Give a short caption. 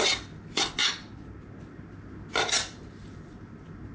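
Kitchen dishes and utensils clattering: a string of sharp clinks and knocks at irregular intervals, some in quick clusters, over a faint steady hum.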